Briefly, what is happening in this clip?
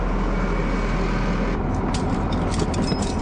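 Tow truck engine idling steadily.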